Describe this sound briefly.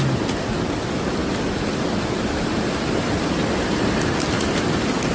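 Steady hiss of background noise with a few light crinkles and clicks from a plastic treat pouch being handled and turned over.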